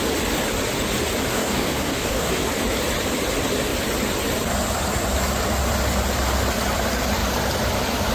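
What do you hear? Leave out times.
Shallow stream running over rocks.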